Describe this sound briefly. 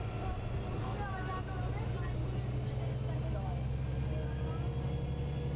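Karosa B961 articulated city bus driving, heard from inside the passenger cabin.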